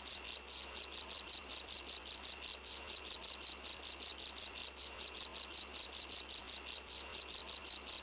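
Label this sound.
animal calls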